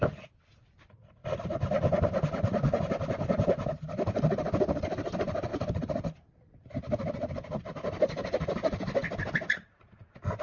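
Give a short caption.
Fine-toothed hand saw cutting wood in quick back-and-forth strokes, in several runs broken by short pauses as the blade is repositioned.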